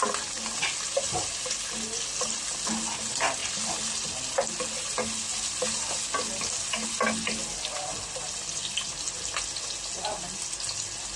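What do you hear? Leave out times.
Diced red onion sizzling as it fries in oil in a pot, stirred with a wooden spoon that knocks and scrapes against the pot now and then, a couple of knocks louder than the rest.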